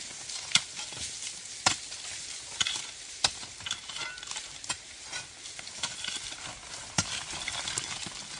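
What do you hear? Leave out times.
Rain falling, with large drops landing close by as irregular sharp taps over a crackling hiss.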